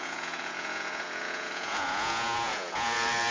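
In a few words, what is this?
dirt bike engine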